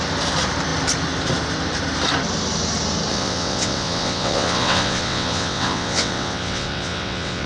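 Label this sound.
shovel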